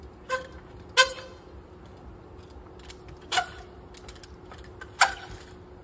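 Trials bike hopping on a boulder: four sharp knocks as the wheels come down on the rock, each with a brief ringing tone, and a few lighter clicks between them.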